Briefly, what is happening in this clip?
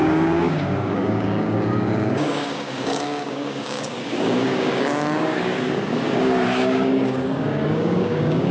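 Several folk-race cars' engines revving hard through a corner, their pitch climbing and dropping with throttle and gear changes as they pass.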